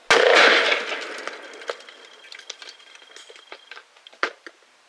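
A firecracker taped to a butane blowtorch canister goes off with one sharp, loud bang, followed by a fading crackle and scattered clicks and rattles for a few seconds, with one louder click near the end.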